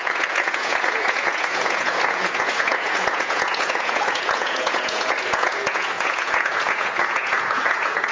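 A small seated audience applauding, dense and steady, with a few voices mixed in.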